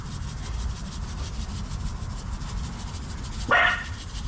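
Kosher salt shaken from a shaker onto a rack of raw baby back ribs, a light steady rasp over a low rumble. About three-quarters of the way through, a dog barks once, sharp and short, the loudest sound here.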